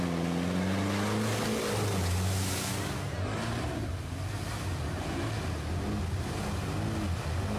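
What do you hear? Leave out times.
Off-road 4x4 engines revving hard, their pitch swinging up and down again and again as the trucks churn through deep mud.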